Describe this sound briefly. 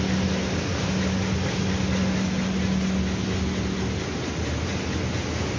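Machinery running steadily: a constant low hum over a broad, even rush of noise, with no change in pace.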